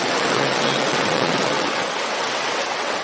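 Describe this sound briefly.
Steady rushing of water and wind on the microphone.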